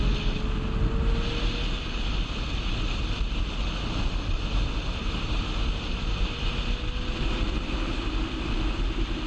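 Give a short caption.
Wind rushing over the camera's microphone at highway speed on a Honda CBR1000RR, with the sportbike's inline-four engine faintly heard rising in pitch several times.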